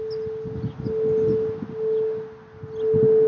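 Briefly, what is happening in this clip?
Frosted crystal singing bowl being sung with a wand around its rim.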